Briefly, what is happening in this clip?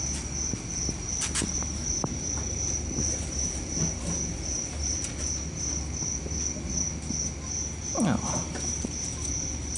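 Crickets chirping steadily in a high, evenly pulsing trill, with a few sharp clicks and knocks scattered through it.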